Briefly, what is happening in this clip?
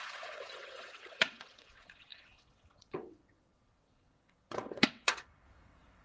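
A few metal clanks.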